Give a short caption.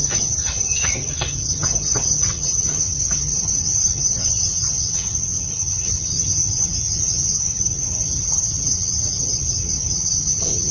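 Insects trilling steadily at a high pitch.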